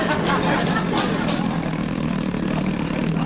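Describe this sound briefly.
A long blown raspberry.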